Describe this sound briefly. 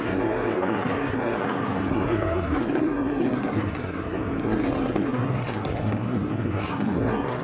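Twin AL-31F turbofan jet engines of a Sukhoi Su-27 flanker overhead, loud and steady throughout.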